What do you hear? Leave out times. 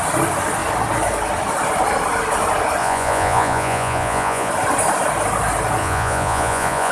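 Steady rush of river water running over a line of rocks and small rapids, with a high insect buzz above it.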